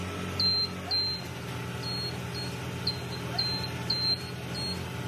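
Short high beeps from a construction machine's motion or backup alarm, about two a second, over the steady low running of an engine.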